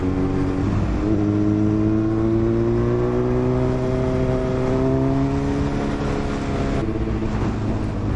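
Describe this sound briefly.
Kawasaki Z900's inline-four engine pulling through the gears: its pitch climbs steadily, drops at each upshift and climbs again, several times over, under a steady rush of wind noise.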